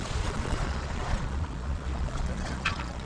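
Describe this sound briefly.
Wind buffeting the microphone.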